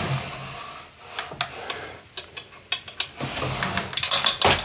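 Wooden dresser drawers being handled and pulled open: wood scraping and knocking against wood, with a few knocks at the start and a busier run of rattling clicks and scrapes near the end.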